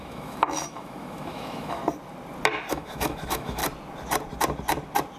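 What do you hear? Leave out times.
Chef's knife chopping jalapeño strips on a wooden cutting board. A few scattered knife taps come first.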